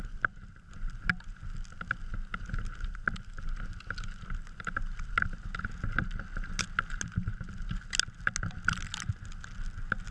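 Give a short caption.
Continuous rumble of a drift trike riding over snow, heard through a GoPro with wind buffeting the microphone. A steady whine runs underneath, and many small knocks and clicks come from the trike jolting over the surface.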